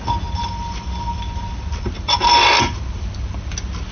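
A single short scrape, about half a second long and a little past halfway, as a small motorcycle indicator is pushed onto a drilled metal bracket in a vise. Faint ticks of the parts being handled come before it.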